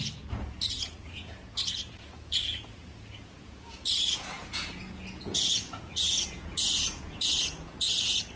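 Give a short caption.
Budgerigar chicks chirping.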